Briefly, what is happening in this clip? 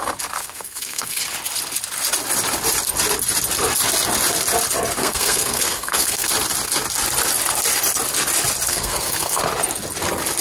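Dogs' paws and shoes crunching and scuffing on loose gravel in irregular light steps.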